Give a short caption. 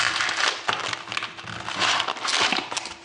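Upper Deck Series 1 hockey card packs in shiny wrappers crinkling and rustling in irregular bursts as they are pulled from the cardboard box and stacked, with sharp clicks and taps as packs are set down on the table.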